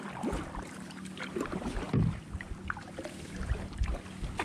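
Kayak paddling: a double-bladed paddle dipping and pulling through calm water, with small irregular splashes and drips, water lapping at the hull, and one louder knock about two seconds in.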